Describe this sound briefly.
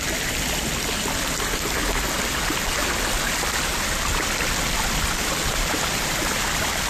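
Small shallow forest stream flowing over its leafy bed: a faint, steady wash of running water.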